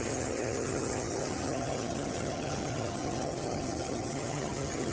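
Wheat-threshing farm machine running steadily at full work, a loud constant engine hum with the rattle and rush of the threshing underneath.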